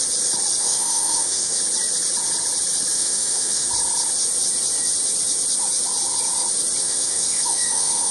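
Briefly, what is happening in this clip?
Steady, high-pitched chorus of insects trilling in dry grass, faintly pulsing.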